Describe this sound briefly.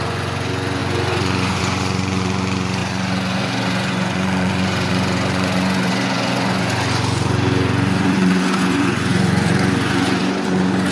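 2015 Lawn-Boy walk-behind lawn mower's gas engine running steadily under load while mowing grass.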